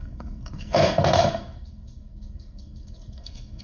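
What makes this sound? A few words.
dog footsteps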